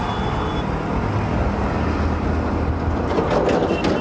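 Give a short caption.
Hero Splendor motorcycle's single-cylinder four-stroke engine running steadily under way, with wind and road noise over the bike-mounted microphone.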